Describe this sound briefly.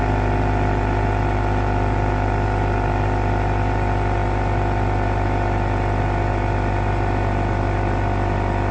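DeWalt 6-gallon pancake air compressor's electric motor and pump running steadily while filling the tank from low pressure, on its way up toward its 165 psi cut-off.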